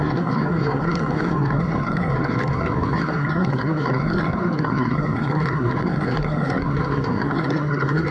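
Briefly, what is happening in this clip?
Boat engine running at a steady speed, a constant drone that does not change.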